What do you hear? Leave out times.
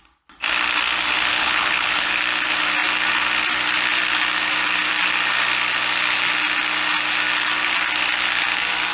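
Bosch 18 V cordless impact wrench driving bolts into the threaded jacking holes of a gearbox bearing sleeve, pushing the sleeve with its bearings out of the housing.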